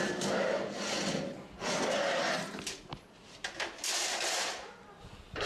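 White metal mesh shoe-rack shelves being slid and dragged over other panels and a woven floor mat, in about four long scraping swishes, with a few light clicks in between.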